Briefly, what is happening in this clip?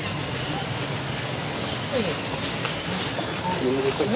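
A steady, high-pitched insect chorus trilling in fast pulses, with a few faint short calls over it.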